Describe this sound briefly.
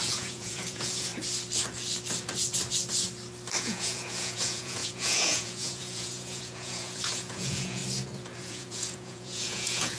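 Hands rubbing body butter into skin: a run of soft swishing strokes.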